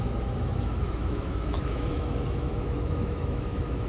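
Steady low background rumble of the room with a faint steady hum, and a few faint light clicks.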